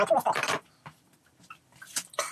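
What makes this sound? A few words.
cordless drill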